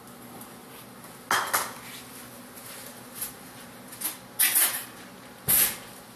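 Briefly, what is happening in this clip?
Dishes and metal cutlery being handled on a kitchen counter: a dozen or so irregular clinks and knocks.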